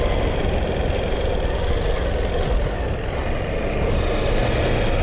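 Honda motorcycle engine running as the bike rides along at low speed, with a steady low rumble of engine and road noise and a slight dip about three seconds in.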